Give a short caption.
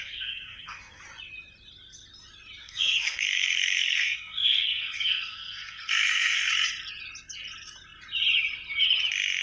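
Birds calling and singing in a forest: short songs and trills one after another, with pauses between them.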